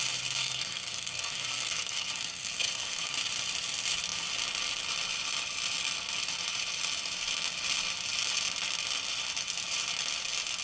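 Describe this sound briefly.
Wire-feed (MIG) welding: a steady crackling, sizzling arc as a caliper mounting bracket is welded onto a rear axle housing.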